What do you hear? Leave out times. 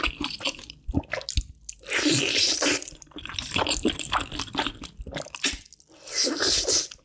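Close-miked eating of black bean sauce noodles (jjajangmyeon): noodles slurped off a wooden spoon and chewed wetly, in irregular bursts.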